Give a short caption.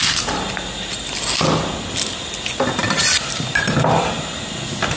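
Chinese cleaver chopping a shallot on a thick wooden chopping board.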